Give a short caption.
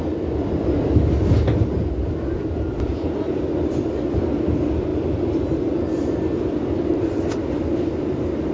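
New York City subway car running on the tracks, a steady rumble heard from inside the car.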